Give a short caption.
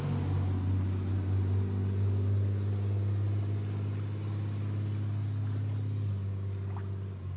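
A motor vehicle's engine running low and loud.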